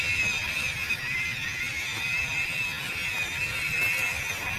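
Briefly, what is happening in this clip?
1/12-scale MN99 Defender RC crawler's small electric motor and gearbox whining steadily as it drives.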